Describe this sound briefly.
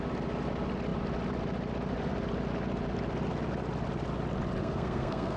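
A small day boat's motor running steadily under way, a constant hum with a steady high tone over an even rush of noise.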